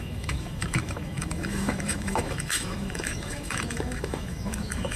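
A smartphone being fitted into the phone clamp of a handheld gimbal: scattered plastic clicks and knocks from the handling, the sharpest a little under three seconds in.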